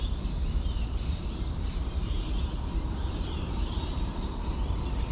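Outdoor ambience: a steady low rumble under a light hiss, with faint bird chirps.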